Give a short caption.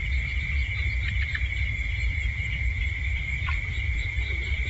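Night insects calling: a steady, unbroken high trill of crickets.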